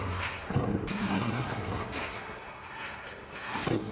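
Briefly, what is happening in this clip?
Radio-controlled monster truck running on a concrete floor, its motor and tyres going continuously, with several sharp knocks and clatters as it bounces, lands a jump and tumbles.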